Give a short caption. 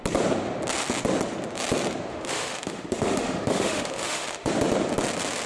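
Aerial fireworks bursting in quick, continuous succession.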